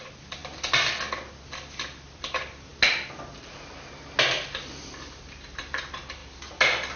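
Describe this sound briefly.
Glass being pressure-flaked on a small wooden anvil.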